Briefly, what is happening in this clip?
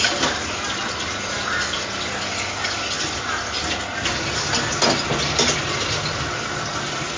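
Kitchen clatter of dishes, pans and cutlery being handled, in several short bursts of knocks and clinks, over a steady background hiss with a faint steady tone.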